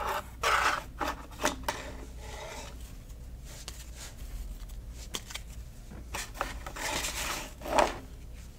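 Trading cards handled by hand: faint, irregular sliding swishes and soft clicks as cards are slid past one another, the loudest swish about seven and a half seconds in.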